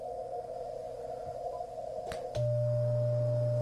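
Icom IC-7300 in CW mode: receiver hiss through its narrow filter, then two clicks about two and a half seconds in as it switches to transmit. A steady CW sidetone beep and a low hum follow while the radio sends a carrier for the SWR reading.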